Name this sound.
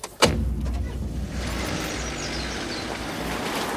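car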